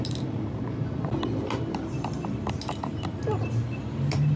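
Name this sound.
mixer grinder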